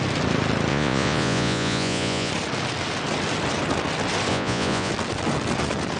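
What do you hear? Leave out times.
Wind rushing over a moving microphone, a steady roar broken by crackling buffets, with motor vehicle running noise beneath it.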